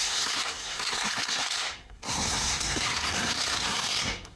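Cordless impact driver hammering bolts into the NP231 transfer case's aluminium case in two bursts of about two seconds, with a short pause between them and a third burst starting at the very end.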